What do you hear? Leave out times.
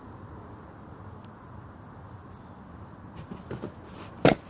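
Steady outdoor background rumble.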